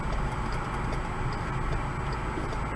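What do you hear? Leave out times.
Steady road and engine noise of a car travelling along a highway, heard from inside the cabin, with faint regular ticking.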